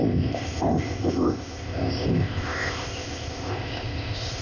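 An insect trilling in the background: a high-pitched trill about a second long, heard three times at roughly two-second spacing, over a low steady hum. A few soft low knocks come in the first two seconds.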